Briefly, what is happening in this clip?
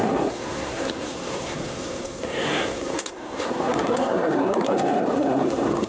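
A person blowing long, steady breaths into a cedar-bark tinder bundle to coax an ember into flame, about three long blows with breaths drawn in between, and light crackling from the smouldering bark.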